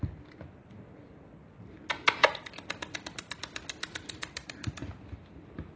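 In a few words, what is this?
kitten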